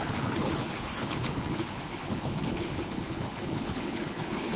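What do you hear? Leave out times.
Ride-on miniature steam railway train running along its track: steady rolling noise with many quick clicks of the wheels over the rail joints.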